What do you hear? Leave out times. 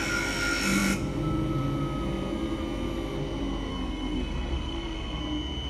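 KC1530 CNC wood-turning lathe with double blades cutting a spinning wooden spindle: a loud, steady machine hum with the hiss of the blades shaving wood.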